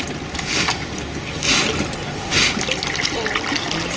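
Kayak paddles dipping and dripping, with water trickling and lapping against the kayak hulls; two brief splashes come about halfway through.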